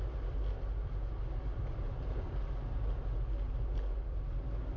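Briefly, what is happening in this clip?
Steady wind rumble on the microphone of a camera riding on a moving bicycle, with a few sharp clicks scattered at irregular intervals.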